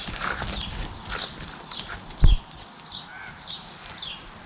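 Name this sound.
cow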